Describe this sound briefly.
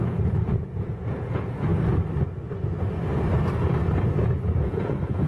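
Diesel-hauled passenger train passing at close range.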